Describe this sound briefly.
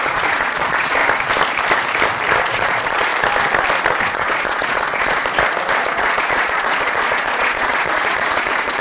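Theatre audience applauding, a dense, steady clapping from many hands.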